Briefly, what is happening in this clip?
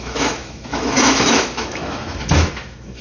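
Scattered kitchen clatter: dishes and utensils being handled.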